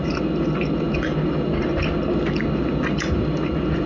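A person chewing a mouthful of home-cooked chicken, with soft, irregular clicks of the mouth.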